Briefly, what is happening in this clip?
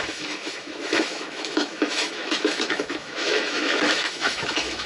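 A cardboard box being opened by hand: cardboard and packing tape crackling and rustling, with a few sharp taps and clicks of the box being handled.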